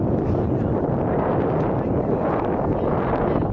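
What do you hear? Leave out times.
Muffled, indistinct voices over a steady low rumbling background.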